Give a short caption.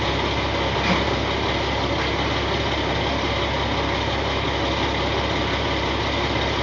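Heavy diesel engine idling steadily.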